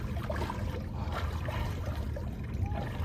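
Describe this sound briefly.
Sea water splashing and lapping close to the microphone.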